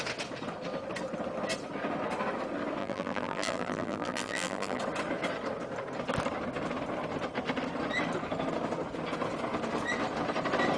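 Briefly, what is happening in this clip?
Small battery-electric shunting locomotive running slowly while hauling a flat wagon over rough track.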